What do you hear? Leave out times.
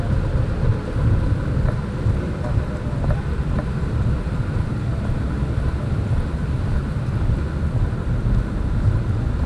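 Rainy city street ambience picked up on a walking camera: a steady low rumble of wind buffeting the microphone and traffic, with a faint hiss of rain.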